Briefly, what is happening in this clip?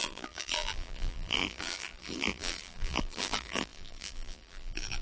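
A metal knife cutting a seared T-bone steak on a china plate, with scraping and clinks of metal on porcelain.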